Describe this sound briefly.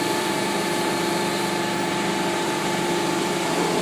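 Hydraulic power pack of an Enerpat HBA-SB220 sawdust baler running with a steady hum while the ram pushes a compressed sawdust bale out of the chamber.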